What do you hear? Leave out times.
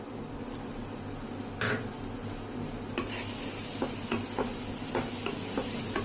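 Chopped onion, capsicum and carrot sizzling in oil and a freshly poured soy-sauce spice mix in a nonstick wok, while a wooden spatula stirs them, knocking and scraping against the pan.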